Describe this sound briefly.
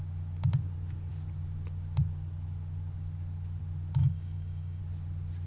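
Computer mouse clicking: about six short, sharp clicks spread out, some in quick pairs.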